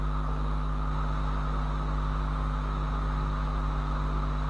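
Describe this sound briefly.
Steady low electrical hum with a faint even hiss, unchanging, with no other events.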